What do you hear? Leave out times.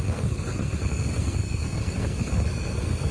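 Handheld gas torch burning steadily with a constant low rushing roar as its flame singes the fur off a small animal's carcass.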